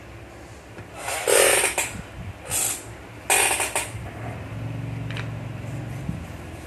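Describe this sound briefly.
Handling noise: a couple of light clicks.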